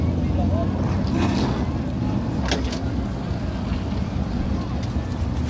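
SST modified race cars' engines idling in a low, steady rumble while the field sits stopped under caution after a crash, with a short click about two and a half seconds in.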